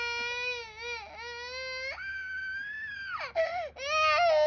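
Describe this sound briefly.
A young boy crying.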